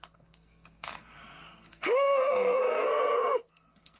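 A man's long drawn-out exclamation of disbelief, a stretched "look" held at one high pitch for about a second and a half and falling slightly at the end. A short sharp breath in comes about a second before it.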